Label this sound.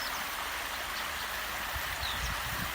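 rooster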